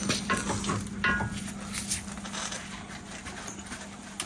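A steel pry bar clinking and scraping against a car's front suspension as it is levered, with a short ringing metallic clink about a second in, then only faint ticks.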